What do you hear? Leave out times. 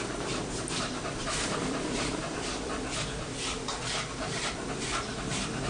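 Cocker spaniel panting in quick, rhythmic breaths, over a faint steady hum.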